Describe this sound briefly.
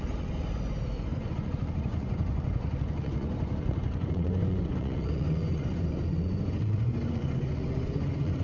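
Ducati Scrambler Sixty2's air-cooled 399 cc L-twin running at low speed, its note rising several times as it pulls away through the gears. The engine is new and being run in.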